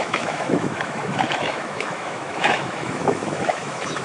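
Steady outdoor wash of wind noise on the microphone, with scattered light clicks and knocks.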